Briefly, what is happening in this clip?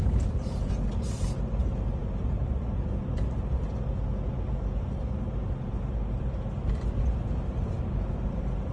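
Semi truck's engine and road noise heard inside the cab.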